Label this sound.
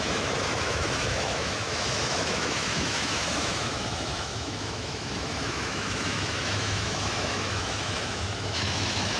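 ocean waves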